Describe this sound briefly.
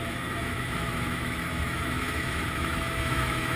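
Snowmobile engine running steadily while riding along the trail, over a steady rushing noise.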